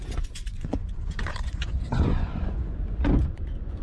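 Car keys on a key fob jangling and clicking in the hand while getting out of a car, with one loud thump a little over three seconds in.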